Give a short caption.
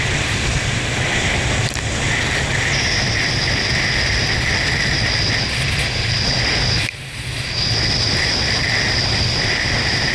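Steady rush of wake water and wind at speed, over a low drone with a steady high whine.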